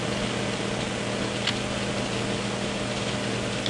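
Steady low electrical hum and hiss of the recording's room tone, with two faint short clicks, one a little under halfway through and one near the end.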